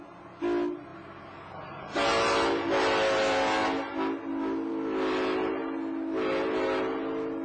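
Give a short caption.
Locomotive air horns blowing multi-tone chords: two short toots.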